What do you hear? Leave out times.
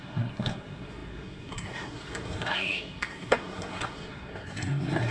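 A spoon clinking and knocking against a metal cooking pot a few times.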